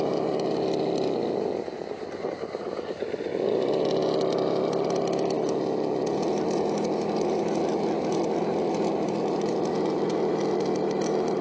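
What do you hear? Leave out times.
Electric motor and gears of a Vaterra Ascender RC rock crawler whining steadily as it creeps over rocks. The whine dips briefly several times and picks back up.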